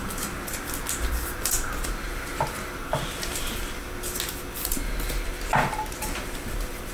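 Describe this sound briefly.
Sports trading cards and packs being handled: faint scattered clicks and taps.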